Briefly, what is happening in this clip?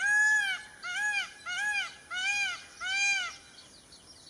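Peacock calling.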